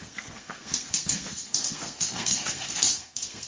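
Yorkshire Terrier pawing and scratching at a fabric dog bed: a quick run of scratchy rustles, several a second.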